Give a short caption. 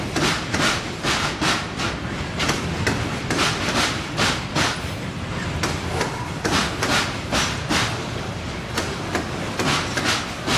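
Freight train of open hopper cars rolling past, steel wheels clacking over rail joints in repeated clusters of sharp clicks over a steady rumble.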